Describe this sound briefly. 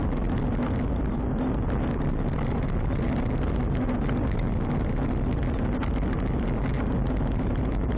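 Loud, continuous riding noise from a bike on the move: a steady low drone mixed with rushing wind on the microphone, unchanging throughout.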